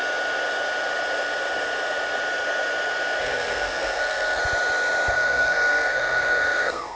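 Wagner electric heat gun running steadily, a rushing stream of air with a constant high whine from its fan motor. Near the end it is switched off and the whine falls away as the motor spins down.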